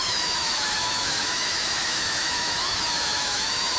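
Cinewhoop FPV drone's brushless motors and ducted propellers whining loudly over a hiss of rushing air, the pitch wavering up and down as the throttle changes.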